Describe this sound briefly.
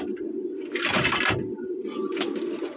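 Handling noise as a small circuit board and its bundle of thin wires are picked up and rustled.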